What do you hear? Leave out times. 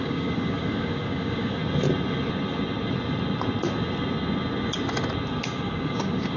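Steady background hum and hiss of a kitchen, broken by a few sharp clicks and soft knocks of dishes and utensils being handled.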